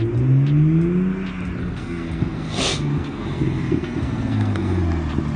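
BMW 128i's inline-six running with its muffler cut out, revving as the car accelerates and then easing off: the exhaust note climbs for the first second and a half, then drops and wavers. A short burst of hiss-like noise comes about three seconds in.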